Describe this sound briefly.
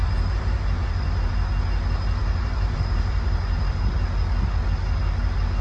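Distant approaching train.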